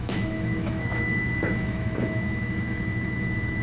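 A 320 Hz tuning fork is struck about a third of a second in and then rings faintly and steadily, with a clear high overtone above its low note. Two faint knocks follow in the middle. The fork is held over the open end of a PVC pipe standing in water to find the air column's resonance.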